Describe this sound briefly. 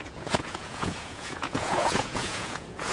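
Crinkly rustling and crackling of nylon sleeping bags and an inflated Thermarest NeoAir air pad being handled and shifted on a cot, the pad's crinkly fabric crunching like empty chip bags.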